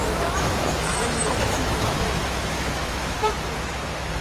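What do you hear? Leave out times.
A car driving up the street and slowing to a stop, over steady street noise.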